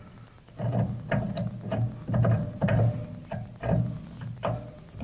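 Hand tap cutting new threads into a cast-iron tractor manifold, turned by a tap wrench in short strokes: a series of irregular metallic clicks and creaks, about halfway through the cut.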